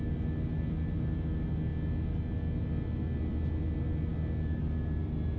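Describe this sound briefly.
Airbus A320 jet engine and airflow heard inside the cabin during the climb.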